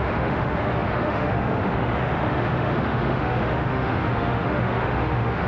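Residential-neighbourhood ambience: a steady wash of background noise with a low hum of distant traffic and no distinct events.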